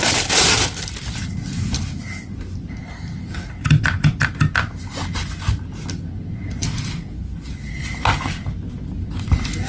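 Thin plastic packaging bag crinkling for about the first second. Then a cluster of light clicks and taps about four seconds in, and one sharper click a little after eight seconds, as the plastic case of a cordless-tool battery pack is handled.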